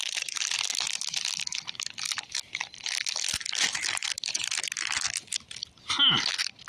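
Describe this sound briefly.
Popped popcorn crunching and rustling as it and plastic toy figures are pushed around by hand close to the microphone, in bursts with short gaps.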